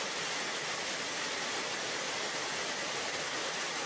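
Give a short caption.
Heavy rain pouring steadily, an even unbroken hiss.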